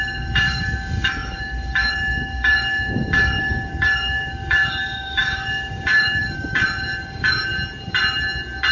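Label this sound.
railway bell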